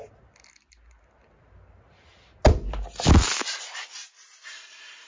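Cork of a bottle of sparkling wine popping out with a loud crack about two seconds in, then a second loud bang a moment later, followed by a hiss that fades away.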